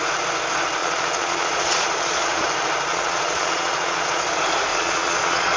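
LiAZ-5256 city bus engine running, heard inside the passenger cabin as a steady, even drone with one faint tick about two seconds in.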